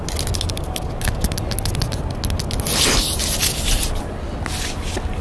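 Fingers scratching and picking at rough pine bark right against a handheld recorder's microphone: a dense run of small crackling clicks, with a longer scrape a little past the middle.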